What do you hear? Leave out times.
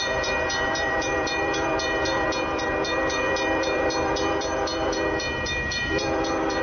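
Safetran mechanical crossing bell ringing with rapid, even strokes.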